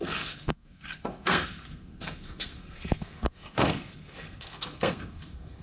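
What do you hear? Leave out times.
Dodge Charger's plastic front bumper cover being tugged and worked loose by hand, with several sharp clicks and knocks as its retaining clips snap and the panel shifts, amid scraping and rustling of the plastic.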